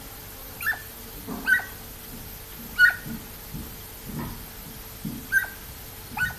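Distant Segugio Italiano hounds giving short, high yelps, five in all, each dropping in pitch, as they work a scent trail with noses down.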